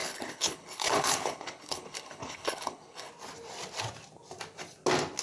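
Corrugated cardboard package being torn open: a loud rip about half a second in and another near the end, with light rustling and handling of the cardboard between.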